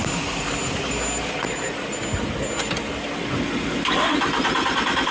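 Starter cranking the 1996 Suzuki Every's small three-cylinder engine from about four seconds in, in fast even pulses, without catching. A few sharp clicks come before it.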